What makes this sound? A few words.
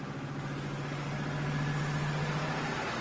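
vehicle engine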